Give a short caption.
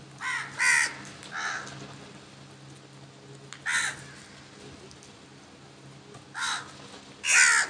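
House crows cawing repeatedly while feeding as a flock: short, harsh caws, some single and some in quick runs of two or three, about a dozen in all.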